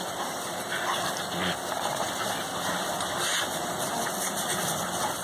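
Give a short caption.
Collies at play, with a few short dog vocal sounds over a steady background hiss.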